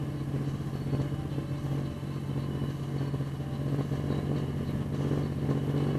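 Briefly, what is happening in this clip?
Snowplow vehicle's engine running, heard from inside the cab as a steady low drone.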